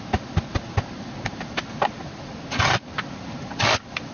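A string of light clicks as small screws are picked up and set into place, then a cordless drill-driver runs in two short bursts about a second apart, driving the handle's screws into the plywood case top.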